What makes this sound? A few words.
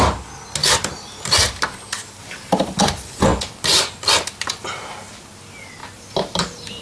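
power drill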